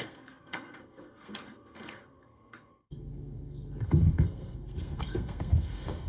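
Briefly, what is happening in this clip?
Scattered light taps and knocks as a cat bats a toy on a tiled floor by a door.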